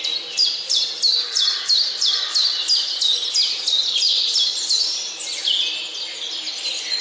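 Birds calling: a rapid, continuous series of sharp high chirps, each sweeping downward in pitch, about three a second, over a faint steady outdoor hiss.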